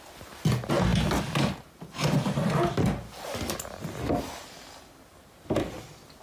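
White pantry cabinet doors being opened by hand, giving a series of knocks and thumps from the doors and their catches.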